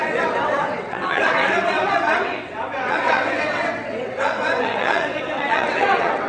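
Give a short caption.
Many voices talking over one another: busy crowd chatter in a large room.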